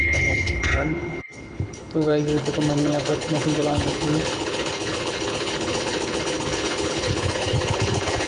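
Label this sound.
sewing machine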